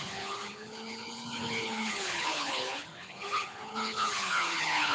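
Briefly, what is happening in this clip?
Small ketinting longtail boat engine running at high revs with a whining note.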